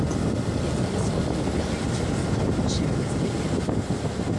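Wind buffeting the microphone of a moving motorcycle, a steady low rumble mixed with road and traffic noise.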